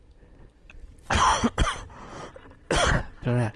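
A man coughing to clear his throat, twice, about a second and a half apart.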